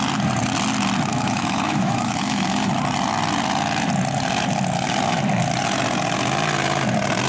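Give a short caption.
Mega mud truck's big engine running loudly at low speed, its pitch drifting up and down a little as the throttle is blipped.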